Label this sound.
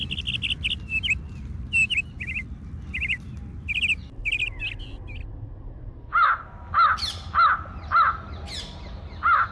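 crow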